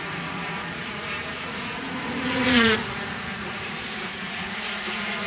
Scratchers Ln, West Kingsdown, Longfield, UK - British Superbikes 2005 ... 125 ...
British Superbikes 2005 ... 125 free practice one ... one point stereo mic to minidisk ...
26 March, 13:15